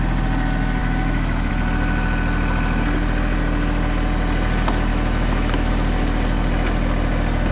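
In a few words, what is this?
tractor engine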